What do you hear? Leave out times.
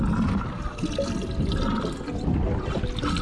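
Water sloshing and splashing in a boat's live bait well as a hand stirs through it to catch a live shrimp.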